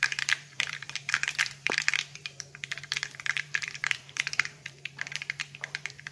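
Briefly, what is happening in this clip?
Mustard seeds popping and crackling in hot coconut oil in a pan: a rapid, irregular run of sharp little pops as the seeds splutter for a tempering.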